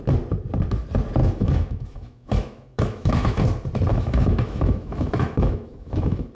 Sound effects > Objects / House appliances
plastic boxes handling and tweaking
Tweaking and moving an empty plastic box inside a larger plastic box. Recorded with Zoom H2.
plastic, box, tweaking